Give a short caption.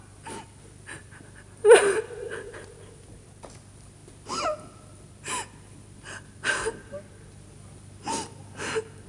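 A woman's repeated gasps and short whimpering cries in distress, a dozen or so separate bursts.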